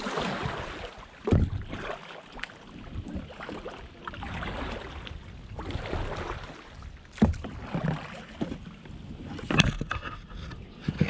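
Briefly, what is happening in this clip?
Kayak paddle strokes in shallow, still water.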